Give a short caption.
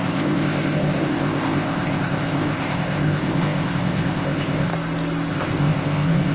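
Prismacolor coloured pencil scratching on cardstock in fast, fine strokes, over a steady low hum.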